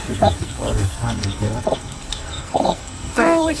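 Broody hen giving a few short, low clucks while her chicks peep in a quick run of small, high, falling chirps.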